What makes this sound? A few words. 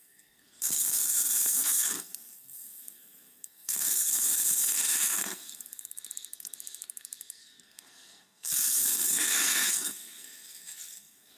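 welding arc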